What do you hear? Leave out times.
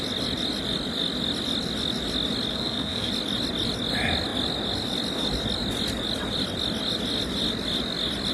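Crickets chirping in a steady, fast-pulsing chorus.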